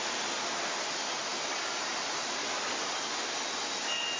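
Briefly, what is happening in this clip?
CNC band saw cutting a stack of wooden boards along a curve into chair-leg blanks: a steady, even sawing noise with a thin high whistle that comes and goes.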